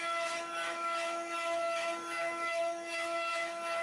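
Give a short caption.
Multi-head CNC wood carving machine, its spindles routing turned wooden spindles on rotary axes: a steady spindle whine with a rough, uneven cutting noise over it.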